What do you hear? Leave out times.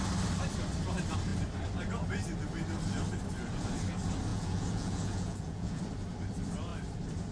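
A Leyland PD2 double-decker bus's six-cylinder diesel engine, running steadily as a low drone heard from inside the upper deck.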